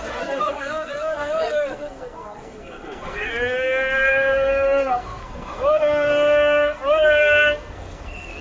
Marché du Midi, Bruxelles /Brussels Market
Sellers in Marché du Midi, trying to attract customers.Gare du Midi, Brussels, Euro Euro Euro
Saint-Gilles, Belgium